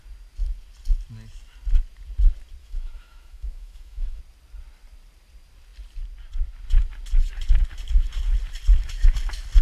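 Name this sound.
footsteps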